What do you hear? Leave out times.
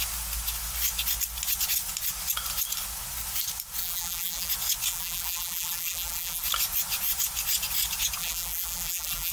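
Utility knife shaving the wood of a green coloured pencil by hand.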